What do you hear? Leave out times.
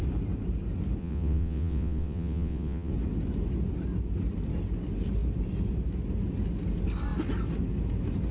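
Cabin noise of an Airbus A320 landing and rolling out on the runway with its spoilers raised: a loud, steady low rumble.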